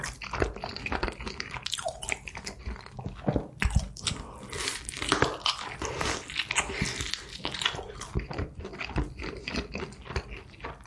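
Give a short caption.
Crisp fried chicken being bitten and chewed: repeated sharp crunches of the fried coating mixed with wet chewing, in an irregular rhythm.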